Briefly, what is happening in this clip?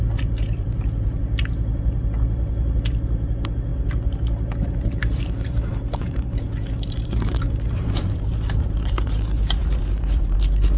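Chewing and crunching on sour Warheads candy, with scattered short clicks, over the steady low hum of a car.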